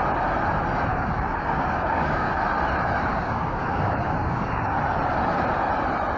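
Container freight wagons rolling past at speed: a steady, loud noise of wheels running on the rails, which starts to fade near the end as the tail of the train goes by.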